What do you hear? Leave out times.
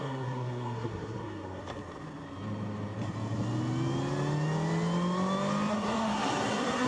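Sport motorcycle engine heard from the rider's seat.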